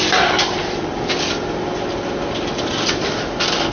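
Fabric scissors snipping through Ankara fabric: a few short, scattered cuts, the first the sharpest.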